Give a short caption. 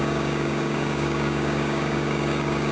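Diesel engines of two tractors, a Deutz-Fahr and a New Holland, running hard under load in a tractor tug-of-war.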